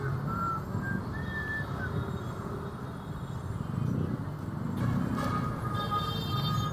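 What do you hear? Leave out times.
Busy city road traffic running steadily, with vehicle horns honking.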